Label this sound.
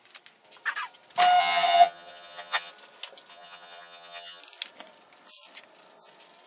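wire brush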